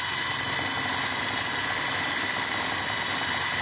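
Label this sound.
drill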